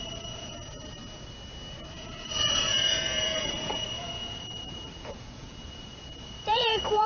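A brushed-motor micro quadcopter's onboard buzzer sounds a faint, steady high tone: its low-battery-voltage alarm. Over it the quad's motors give a high whine, louder for about a second and a half from about two and a half seconds in as it flies nearer.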